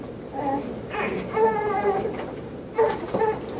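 A young child's faint, high-pitched fussing cries from within the room, a few short ones with the longest about one and a half seconds in.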